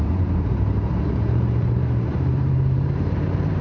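Chevrolet El Camino's 454 big-block V8 running on the road, its note rising in steps as it speeds up. It runs rough, which is first put down to the engine being cold and later to too much fuel from a stuck carburettor float.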